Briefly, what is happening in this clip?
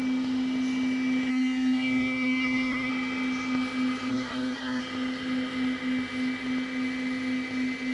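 Autonomous vacuum-cleaning robot running with a loud steady hum and a fainter high whine.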